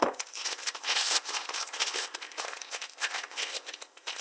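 Foil-lined ration pouch crinkling and crackling as it is handled and opened by hand, a dense run of small sharp crackles.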